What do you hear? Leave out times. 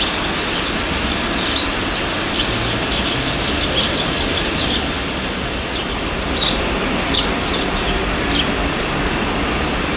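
Many short, high chirps from small birds, scattered irregularly over a steady low background rumble.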